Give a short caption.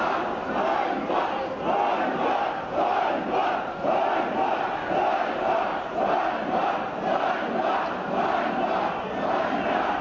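A large crowd shouting, many voices at once without a break.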